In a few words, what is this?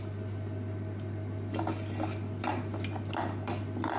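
fork on dish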